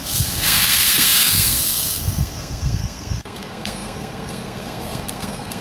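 Granulated sugar poured from a steel plate into a pot of water, a hissing rush lasting about two seconds. After a sudden cut, a wood fire burns under the pot with a few faint crackles.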